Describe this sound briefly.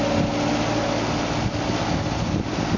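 Engine of a small vintage farm tractor running steadily, growing gradually louder as the tractor comes nearer.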